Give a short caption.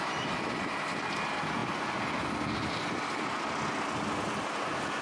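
Heavy diesel earthmoving machines, an excavator and dump trucks, running at work, with scattered knocks and clanks of soil and rock.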